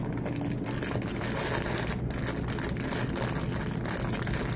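Plastic packaging crinkling and rustling as a bag of tteokbokki rice cakes is handled and opened, with many small crackles. A low steady hum runs underneath.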